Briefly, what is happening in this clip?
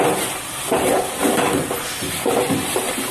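A spoon stirring thick semolina (rava) paste in a metal pot as it cooks down over the heat, scraping and knocking against the pot in irregular strokes.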